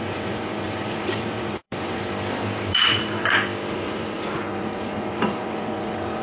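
A wooden spoon knocks twice against a metal pressure-cooker pot about two and a half seconds in, each knock with a short metallic ring, then taps lightly a few more times while stirring the curry. A steady hum runs underneath.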